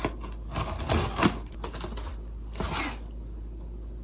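Knife slicing through the packing tape on a cardboard box: a few short scraping rasps of blade on tape and cardboard, stopping about three seconds in.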